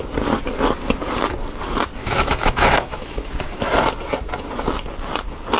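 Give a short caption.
A person biting and chewing shaved ice coated in milk powder, with dense crunching and crackling that keeps going without pause.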